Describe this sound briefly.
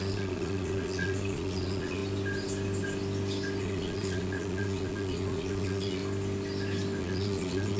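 A low steady hum, with faint scattered soft ticks of wet acrylic paint dripping off the edges of the tilted canvas.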